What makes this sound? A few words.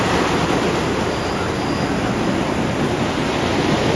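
roller coaster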